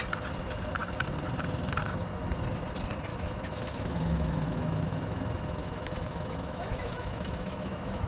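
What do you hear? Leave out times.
A small pointed tool scraping at the plastic tube of an old stove lighter: faint scratching in short bursts of rapid strokes, over a steady low hiss.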